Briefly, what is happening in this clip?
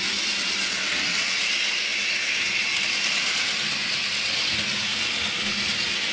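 Bachmann HO-scale John Bull model train running on its track: a steady whir of the locomotive's small electric motor and gearing with the wheels running on the rails.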